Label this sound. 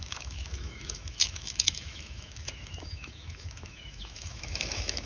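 rustling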